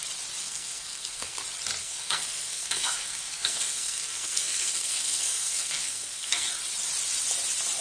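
Green beans, petai and tomato sizzling in oil in a wok as a metal spatula stirs and tosses them, with scattered clicks and scrapes of the spatula against the pan. The sizzle fades out near the end.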